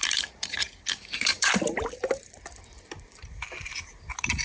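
Scattered small clicks and soft splashy sounds of a die-cast toy car being handled and dropped into pool water.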